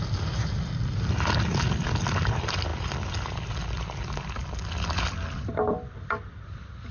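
Hot water pouring in a steady stream from a tipped large aluminium stockpot onto the ground, draining the first boil off beef legs; the pour stops about five and a half seconds in. A few sharp metal clanks with a brief ring follow near the end as the pot and a metal basin are handled.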